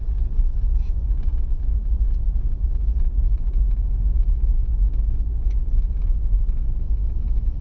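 Steady low rumble of a vehicle driving on a gravel road, heard from inside the cab.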